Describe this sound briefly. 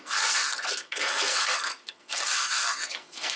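Reed lashing pulled through the woven rim of a basket, rubbing against the reed in a series of rasping pulls.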